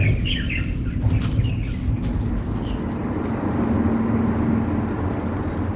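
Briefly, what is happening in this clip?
Birds chirping over a low steady rumble.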